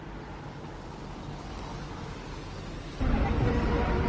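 Steady, low background hum, then about three seconds in a sudden switch to louder city street traffic noise.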